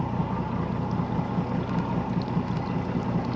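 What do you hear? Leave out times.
Bass boat's outboard motor running at idle, a steady low drone, as the boat idles slowly over a ledge.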